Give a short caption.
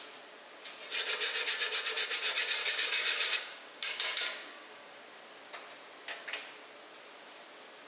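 Brass testing sieve being brushed out over a stainless steel bowl to clear retained aggregate.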